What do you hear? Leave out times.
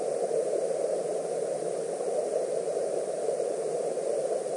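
Steady, muffled rushing of a clear mountain stream's current, heard underwater.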